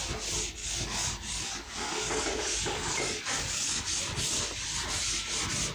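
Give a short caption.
A duster rubbed over a chalkboard in repeated back-and-forth strokes, wiping chalk off the board.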